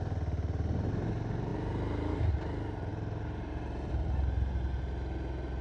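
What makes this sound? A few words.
motorcycle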